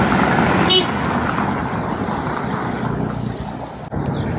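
Road traffic passing close by, with one short car-horn toot about a second in. High bird chirps come in near the end.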